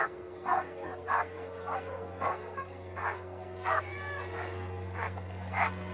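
Dog barking repeatedly in short barks, about two a second, with a brief pause near the end, over a steady low hum.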